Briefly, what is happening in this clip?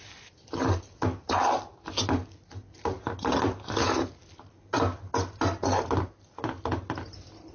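Metal spoon stirring a thick plantain fry in a metal kadai.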